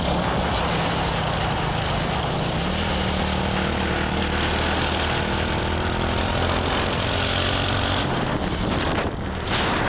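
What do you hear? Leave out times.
Small motorcycle engine running at road speed with wind rushing over the microphone.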